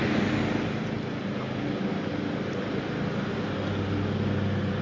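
A steady low motor hum under an even wash of wind and water noise.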